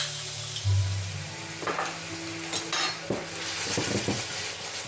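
Fish pieces sizzling in a frying pan while a metal utensil stirs them, scraping and clinking against the pan several times.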